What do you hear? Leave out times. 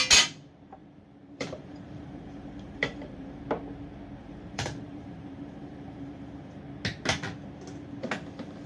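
Hard items on a bathroom vanity counter clinking and knocking as they are lifted and set down while the counter is wiped.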